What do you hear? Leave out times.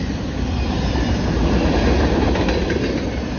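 Freight train cars rolling past close by, their steel wheels running on the rails.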